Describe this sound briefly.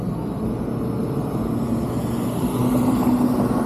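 Street traffic at a city intersection: cars idling and passing with a steady low hum.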